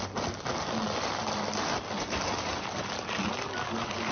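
Clear plastic packaging bags crinkling and rustling as they are handled, a continuous crackly rustle.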